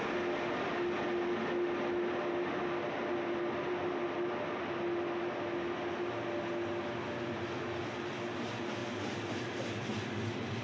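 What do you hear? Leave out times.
Siemens Taurus class 1016 electric locomotive pulling a double-deck train out of an underground station platform.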